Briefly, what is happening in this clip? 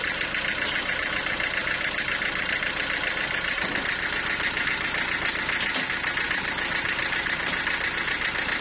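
Band sawmill running steadily with no cut in progress. Its drive and spinning blade make a continuous sound with a rapid, even pulsing.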